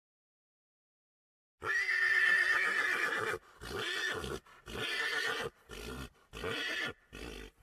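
Horse whinnying: one long call about one and a half seconds in, then five shorter calls, quieter than the first.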